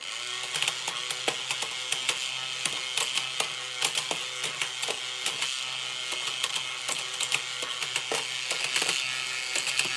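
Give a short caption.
The small battery-powered motor and gear mechanism of a paper-craft Wani Wani Panic crocodile whack-a-mole toy, running with a steady whir and a stream of clicks and rattles as the crocodiles pop in and out, mixed with taps of a small toy hammer.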